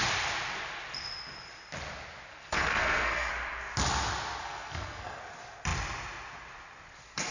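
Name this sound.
basketball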